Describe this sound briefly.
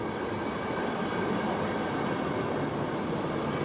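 A ČD class 151 electric locomotive and its passenger coaches running past.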